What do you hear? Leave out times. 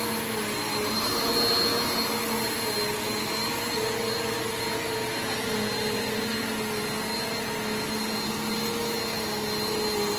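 Bissell PowerForce bagless upright vacuum cleaner running steadily, its motor holding a constant hum as it is pushed over carpet.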